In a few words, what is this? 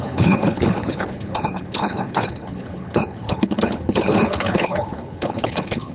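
dishes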